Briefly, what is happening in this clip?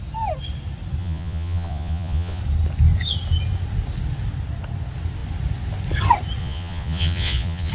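A macaque biting and chewing ripe mango flesh.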